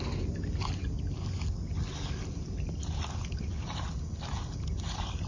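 Fingers scraping and squishing through wet mud and dead leaves: a run of short, uneven scrapes, about two a second, over a steady low rumble.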